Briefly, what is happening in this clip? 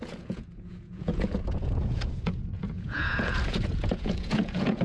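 Thuds, knocks and rustling as a redfish is shoved into a plastic cooler among frozen water bottles and a plastic bag.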